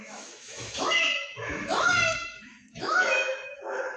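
A dog whining in a series of short high-pitched cries, about one a second, each rising at its start.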